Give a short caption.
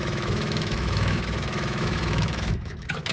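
Programmable pattern sewing machine stitching heavy-duty webbing in repeated cycles.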